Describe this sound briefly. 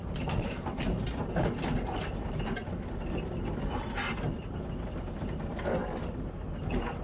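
Komatsu hydraulic excavator's diesel engine running steadily, with scattered short knocks and clanks throughout.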